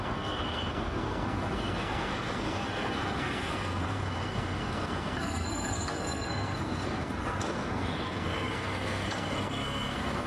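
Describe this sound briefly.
Busy city road traffic: a steady rumble of passing engines, with vehicle horns honking several times.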